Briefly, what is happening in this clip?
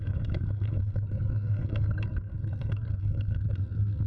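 Mountain bike riding down a dirt singletrack, picked up by a camera mounted on the bike: a loud, steady low rumble of tyres on the trail, broken by frequent short rattles and knocks as the bike goes over bumps.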